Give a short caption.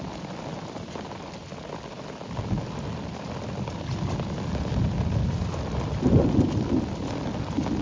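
Heavy rain pouring steadily on a flooded road.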